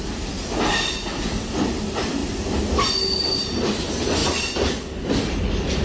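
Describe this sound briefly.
Diesel multiple unit train running past along the platform: a steady rumble of wheels on rail, with repeated clicks over the rail joints and a few brief high-pitched wheel squeals.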